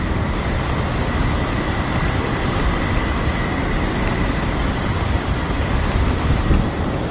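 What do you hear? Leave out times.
Steady rumble and rush of a train in motion, with a faint steady whine.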